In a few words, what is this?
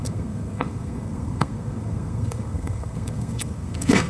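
tennis ball strike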